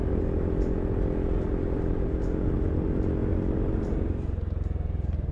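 Honda Forza 300 scooter being ridden: a steady engine tone over a low rumble, the tone fading out about four seconds in.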